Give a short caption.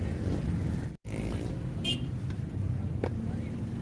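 A cleaver chopping a rohu fish on a wooden log chopping block.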